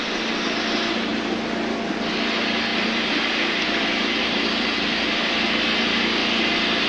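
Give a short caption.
Boat motor running steadily, a constant drone under a steady hiss.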